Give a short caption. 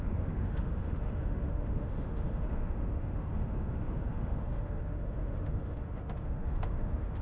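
Volvo FH 460 truck's 13-litre straight-six diesel running steadily while driving, a low drone with road noise and scattered light clicks and knocks.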